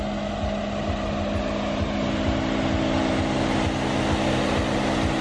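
Wind buffeting the microphone with uneven low thumps, over a steady machine-like hum made of a few fixed tones.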